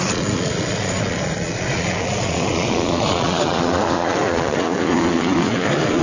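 Jet airliner engine roar from an MD-80-series jet taking off, rising slightly in loudness. A brief hiss comes at the very start.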